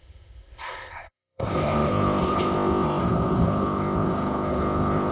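Wood chipper running: a loud, steady machine hum that starts abruptly about one and a half seconds in, after a fainter stretch and a short gap.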